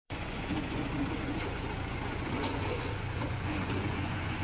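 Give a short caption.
Diesel engine of a three-wheel static road roller running steadily as the roller moves over a fresh tar patch.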